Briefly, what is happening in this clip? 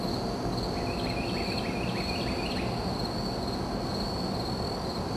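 Insects trilling in summer woodland: one steady, high, continuous trill.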